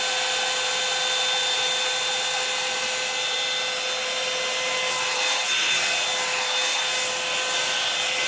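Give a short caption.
Revlon One-Step hot-air brush dryer running on the cool-shot setting: a steady rush of air with a steady motor whine, its bristles rubbing through the hair as it is brushed.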